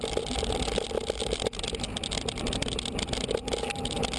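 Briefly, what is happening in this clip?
Wind rushing over a bike-mounted action camera's microphone, with rumble and rattling from mountain bike tyres rolling fast over a rough dirt track.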